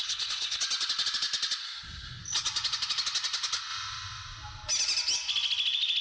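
Green leafbird (cucak ijo) giving a rapid chattering trill of about a dozen sharp notes a second, in three bursts: a pause about one and a half seconds in, a shorter burst, then a loud burst starting about four and a half seconds in. This is the call used as a lure to draw other cucak ijo.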